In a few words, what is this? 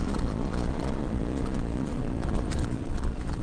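SUV engine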